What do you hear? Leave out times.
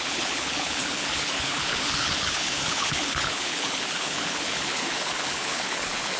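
Small creek splashing down a series of little cascades over mossy rocks.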